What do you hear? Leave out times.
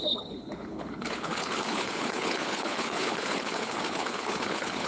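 Arena crowd clapping steadily, a dense even patter of many hands.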